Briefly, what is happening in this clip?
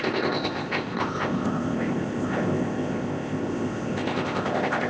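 CAT hydraulic excavator's diesel engine running as it demolishes a concrete building.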